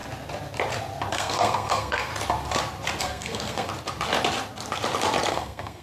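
A spoon clinking and scraping inside a glass jar as white powder is scooped out: a string of light, irregular taps.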